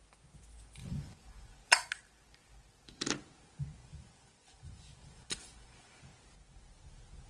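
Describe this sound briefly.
Paper towel pulled off a roll, torn and rustled as sheets are spread out.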